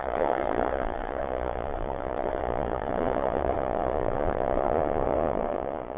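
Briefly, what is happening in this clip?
Wind on the microphone over small waves lapping in shallow sea water, with a couple of brief clicks.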